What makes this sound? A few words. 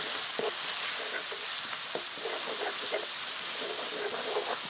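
frying oil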